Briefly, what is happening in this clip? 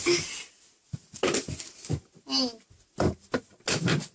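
Kick scooter's wheels rolling across the floor.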